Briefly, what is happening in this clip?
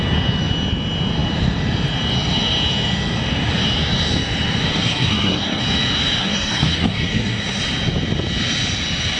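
Douglas TA-4 Skyhawk's J52 turbojet at taxi power: a steady high-pitched whine over a constant rumble.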